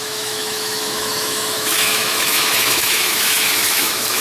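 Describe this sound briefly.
Shop vacuum running, its hose nozzle sucking rust flakes, grit and debris off a rusted car floor pan, with a steady motor hum and many small rattling clicks as pieces go up the hose.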